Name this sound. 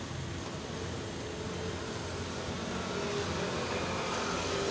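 traffic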